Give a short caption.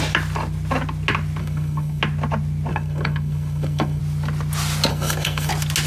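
A ratchet with an extension and 13 mm socket clicking as it turns the battery hold-down bolt loose. Scattered clicks come first.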